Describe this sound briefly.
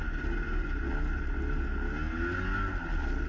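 Snowmobile engine running hard in deep powder, its pitch constantly rising and falling as the throttle works, over a steady high whine.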